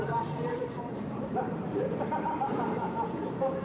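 Indistinct voices chattering close to the microphone, over a steady background of car engines running.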